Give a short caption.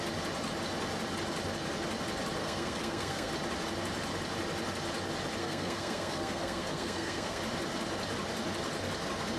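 Werkspoor 2100 hp four-stroke marine diesel engine running steadily, heard up close at its cylinder heads, where the rocker arms and valve springs are working. The sound is loud, dense and even, with a constant hum beneath.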